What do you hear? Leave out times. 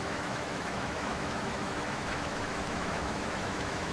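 Steady, even rain falling on hard surfaces.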